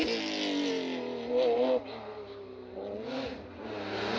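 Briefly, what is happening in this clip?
Race car engine revving hard, its pitch climbing through the gears and dropping on downshifts several times.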